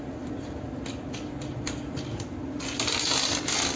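Scattered small metal clicks and taps as the fasteners of a lifeboat's fibreglass inspection cover are undone by hand, then a louder rasping scrape about three seconds in as the cover is moved off, over a steady low hum.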